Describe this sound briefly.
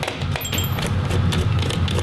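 Many small metallic clicks and rattles from a screwdriver backing out the screws that hold a laptop's CPU fan assembly, over a steady low hum.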